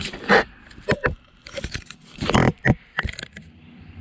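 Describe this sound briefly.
Scattered knocks, clicks and short scrapes of metal engine parts being handled on a workbench as a camshaft with its timing gear is picked up and turned over.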